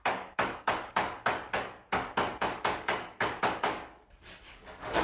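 Hammer blows on the trailer's steel frame in a quick, even run of about three to four strikes a second, knocking loose a bulkhead part held by rusted bolts. The blows stop briefly about four seconds in, then the knocking starts up again, denser.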